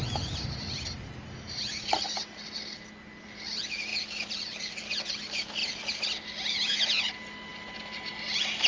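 Axial SCX24 1/24-scale rock crawler driving over rocks: its small 180 brushed motor runs with a steady hum, with high-pitched squeals coming and going in short clusters.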